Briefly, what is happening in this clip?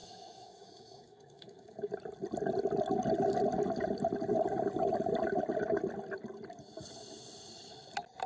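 Scuba diver breathing through a regulator underwater.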